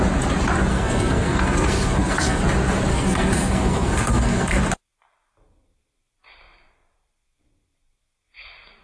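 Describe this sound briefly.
Escalator running with a steady rumble and hum, with several sharp knocks of a soccer ball against its metal steps.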